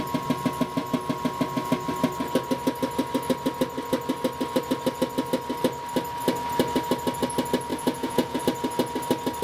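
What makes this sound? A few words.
furnace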